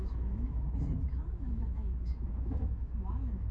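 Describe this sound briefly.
Inside a Shinkansen bullet train carriage on the move: a steady low rumble of the train running.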